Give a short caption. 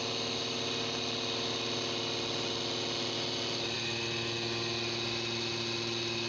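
A diesel injection pump test bench running a truck's fuel injection pump while the pump's delivery is being set.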